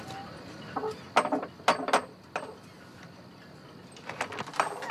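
Knocking on a wooden door: a few sharp knocks between about one and two and a half seconds in. Near the end come a run of clicks and rattles as the door is unlatched and opened.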